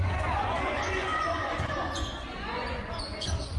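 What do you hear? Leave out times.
Gym sound during a volleyball match: players and spectators talking and calling out, with the sharp smacks of the volleyball being hit and bouncing, echoing in a large gymnasium.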